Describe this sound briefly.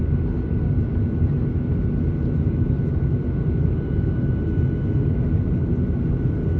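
Steady cabin noise of a Boeing 737-800 climbing after takeoff, heard inside the cabin over the wing: a low, even rumble from its CFM56 engines and airflow, with a faint steady high whine.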